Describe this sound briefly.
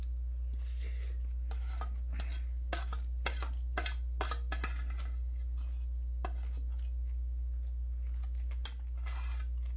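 Metal spoon scraping and clinking irregularly against a stainless steel bowl as the last of the food is scraped out, over a steady low hum.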